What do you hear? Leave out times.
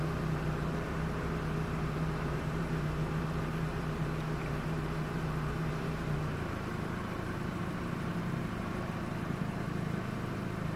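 A sharp knock.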